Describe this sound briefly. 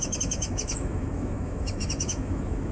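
Japanese white-eyes calling: four quick runs of thin, very high chirps over a steady low hiss.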